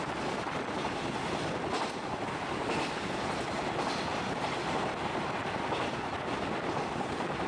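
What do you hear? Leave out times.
JR 415 series electric train running at speed, heard from inside the carriage: a steady rumble of wheels on rail with repeated clickety-clack from the rail joints.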